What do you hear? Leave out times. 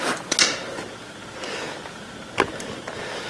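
Hydraulic hoses and metal quick-connect couplers being handled.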